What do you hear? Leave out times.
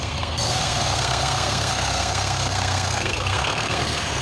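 Several farm tractors' diesel engines running together under load, pulling one heavily loaded trolley.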